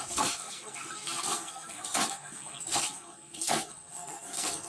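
Cleaver chopping vegetables on a plastic cutting board: about five uneven knocks, the loudest about three and a half seconds in.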